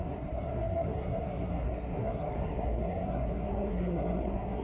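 Taipei Metro C341 train running, heard inside the passenger car: a steady rumble with a constant roar, even in level throughout.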